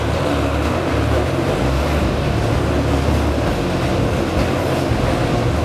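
Motorcycle engines running inside a steel-mesh Globe of Death, a continuous loud din as the bikes circle the sphere.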